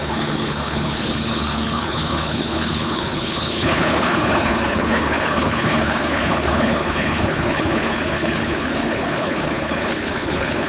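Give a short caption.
Kubota tractor's diesel engine running steadily as it tills a flooded rice paddy.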